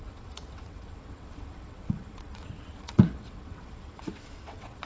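A few light knocks and clicks of equipment being handled on a workbench, the loudest a sharp knock about three seconds in, over a steady low hum.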